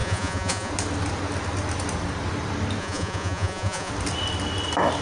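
Small wire whisk stirring thick mango shrikhand in a glass bowl: faint scattered light clicks and taps, with one louder knock near the end.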